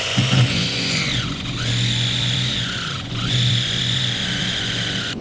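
Cordless drill running as its bit bores into the top of a pumpkin. The motor whine dips in pitch twice, then cuts off shortly before the end.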